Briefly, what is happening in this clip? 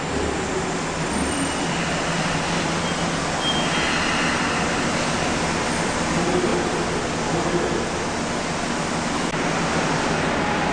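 Tōzai Line subway train moving at the station platform: a steady rumble of wheels on rail with a low, even motor hum.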